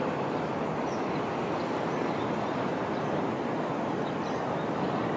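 Steady outdoor background noise, an even rushing with no clear rhythm or pitch, with a few faint high bird chirps here and there.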